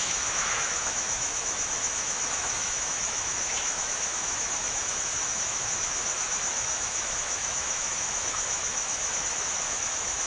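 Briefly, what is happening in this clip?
Crickets chirring: one unbroken, high-pitched trill that holds steady throughout.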